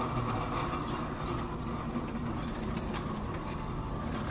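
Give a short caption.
Steady restaurant background noise, a low rumble and hum.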